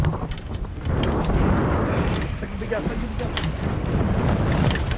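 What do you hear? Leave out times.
Wind buffeting the microphone over water splashing at the boat's side as a gaffed yellowfin tuna thrashes alongside the hull.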